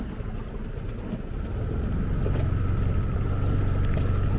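Small dinghy outboard motor running slowly, a steady low hum with a faint whine above it, getting somewhat louder about two seconds in.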